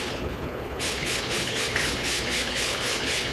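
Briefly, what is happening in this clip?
Fine-mist pump spray bottle of hair mist being sprayed onto hair. A few faint sprays come first.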